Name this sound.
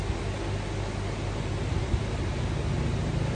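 background hum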